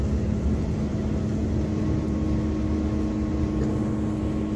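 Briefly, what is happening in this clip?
MAZ-205 articulated city bus under way, heard from inside: steady engine and road rumble.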